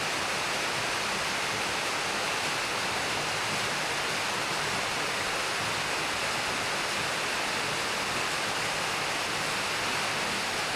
Barrage de Thurins - bas
Barrage de Thurins
Au pied du barrage
Thurins, France, 7 November 2010, ~17:00